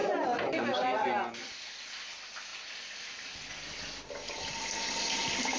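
Kitchen tap running into a sink while a tomato is rinsed under the stream. The steady water noise comes in about four seconds in.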